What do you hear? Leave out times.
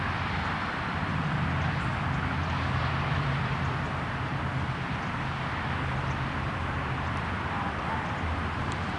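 Steady hiss of distant road traffic.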